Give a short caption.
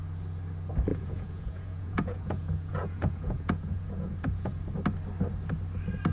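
Steady low hum throughout, with scattered short clicks and taps.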